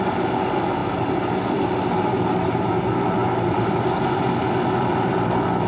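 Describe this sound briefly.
Sikorsky S-64 Skycrane helicopter flying, its rotors and twin turbine engines making a steady drone.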